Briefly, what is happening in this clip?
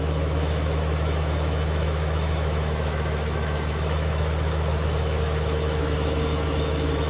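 Kubota BX2380 compact tractor's three-cylinder diesel engine running steadily under load, driving the front-mounted BX2816 snowblower as it throws snow.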